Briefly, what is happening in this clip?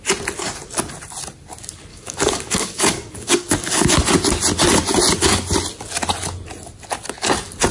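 Sticky slime being peeled out of a plastic mold tray and set down on a glass dish of foam beads.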